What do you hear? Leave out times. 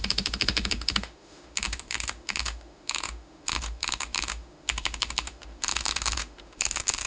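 Typing test on a KPRepublic EEPW84 mechanical keyboard fitted with tape-modded Kailh BOX Pink clicky switches.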